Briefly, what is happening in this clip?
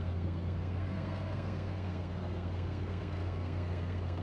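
Hino 500 concrete mixer truck's diesel engine running steadily at an even speed, a constant low hum with no change in pace.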